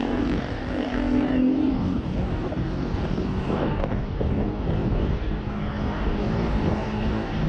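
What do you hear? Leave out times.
Dirt bike engine running under changing throttle, its pitch rising and falling, over a continuous rush of noise.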